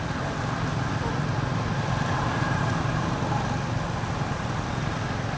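Steady low engine-like rumble with no change in pitch.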